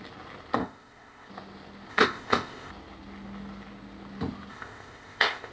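A nylon spoon stirring a pot of boiling watermelon rind jam in its final boil-down, knocking against the sides of the enamel pot in several sharp clicks over a faint bubbling. The loudest knock comes a little under two and a half seconds in, and a short run of knocks comes near the end.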